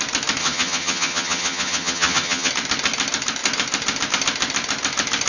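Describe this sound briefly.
An old two-stroke chainsaw engine converted to run on compressed air, running steadily. It gives a rapid, even beat of hissing air-exhaust puffs.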